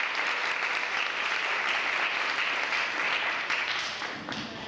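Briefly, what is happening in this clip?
Audience applauding, dense and steady.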